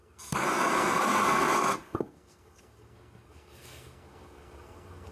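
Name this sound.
soldering torch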